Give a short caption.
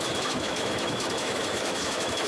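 Amusement-park ride running: a steady, fast mechanical rattle and clatter of the ride car on its track, with a thin high whine held throughout.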